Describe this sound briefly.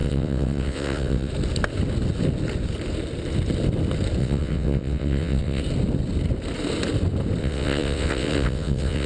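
Wind rumbling on the microphone of a mountain bike ridden fast down a rough gravel trail, with the bike rattling and the tyres clattering over stones in many short knocks throughout.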